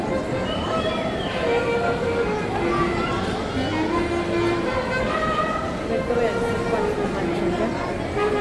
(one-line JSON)
{"title": "Mercado Central de Cusco (central market Cusco-Perú)", "date": "2007-12-23 10:00:00", "description": "Soundscape of central market San Pedro of Cusco, Perú.", "latitude": "-13.52", "longitude": "-71.98", "altitude": "3260", "timezone": "America/Lima"}